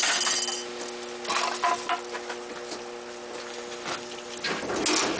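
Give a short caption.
Wooden and metal knocks and clunks as a log is worked into place and secured on a sawmill carriage.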